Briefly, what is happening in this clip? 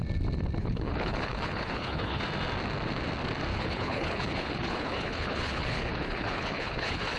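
Wind buffeting the microphone over the steady rush of Niagara Falls and the churning river below.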